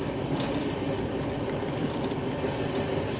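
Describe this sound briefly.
Running noise of a train heard from inside an air-conditioned LHB double-decker chair car: a steady rumble with a few faint clicks, with a car-carrier freight train on the next track.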